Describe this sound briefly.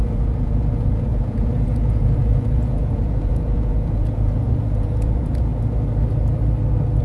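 A car driving on a wet road, heard from inside the cabin: a steady low rumble of engine and road noise.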